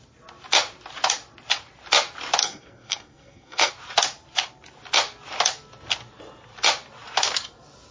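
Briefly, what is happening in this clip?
LEGO toy gun's pusher mechanism being cycled by hand.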